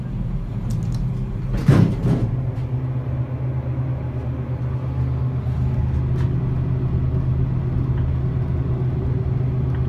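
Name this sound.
elevator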